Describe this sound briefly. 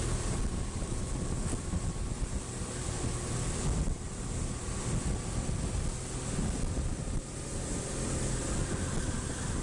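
Wind buffeting the microphone with a steady low rumble, and vehicle engines droning in the distance, their pitch wavering slowly up and down.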